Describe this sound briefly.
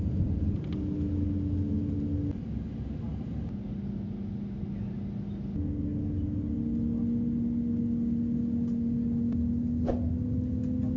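Bus engine and road rumble heard inside the passenger cabin while driving, with the engine note stepping up and down in pitch several times.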